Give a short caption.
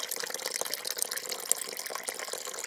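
Coffee poured in a thin, steady stream into a porcelain cup already part full: a continuous, even splashing trickle of liquid into liquid.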